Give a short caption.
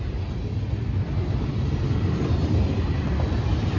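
Freight train rolling past at close range.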